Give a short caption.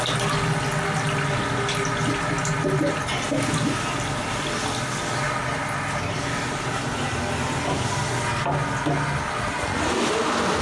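1980s Armitage Shanks Kensington low-level cistern flushing a Twyfords Classic pan.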